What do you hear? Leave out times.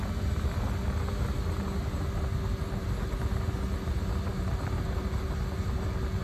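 Honda CB1000R's inline-four engine running at a steady highway cruise of about 125 to 133 km/h, its note holding an even pitch, under heavy wind rush on the handlebar-mounted microphone.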